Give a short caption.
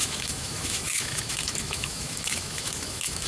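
Fresh herb leaves rustling and crackling as a hand presses and arranges them over raw fish in a frying pan: short, irregular rustles over a steady low background noise.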